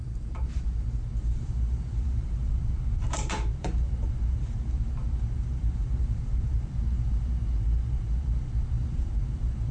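A steady low rumble, with a quick run of sharp clicks about three and a half seconds in as split plastic wire loom is worked onto a wiring harness by hand.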